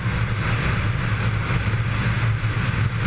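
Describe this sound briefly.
Motorcycle riding at a steady highway cruising speed: a steady low engine and road drone, with wind rushing past the camera on top. There is no change in speed.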